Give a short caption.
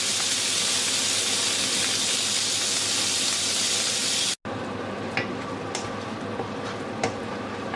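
Carrots and snow peas sizzling in a hot grill pan, a steady hiss.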